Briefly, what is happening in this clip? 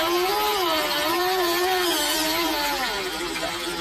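Traxxas TRX-4 RC crawler's electric motor and geared drivetrain whining as it crawls over rock.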